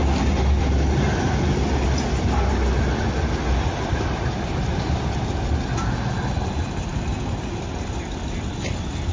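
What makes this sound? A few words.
tram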